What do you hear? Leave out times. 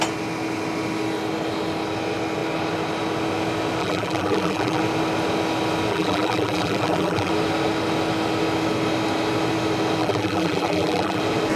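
Coal forge's electric air blower running with a steady hum.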